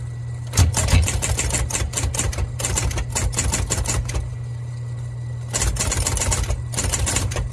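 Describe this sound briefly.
Late-1960s IBM Model D electric typewriter typing at a steady pace, a fast run of sharp key strikes broken by a couple of short pauses. The motor hums steadily underneath.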